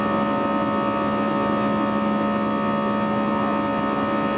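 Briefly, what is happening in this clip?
Airbus A320's turbofan engines running during the climb after takeoff, heard inside the cabin near the wing: a steady drone with a strong low hum and several steady higher tones.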